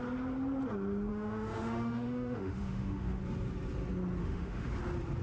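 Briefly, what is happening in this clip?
Nissan GT-R's twin-turbo engine accelerating hard on low boost.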